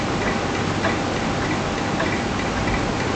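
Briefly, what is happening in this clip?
Kienzle pendulum wall clock ticking steadily, an even tick-tock from its escapement.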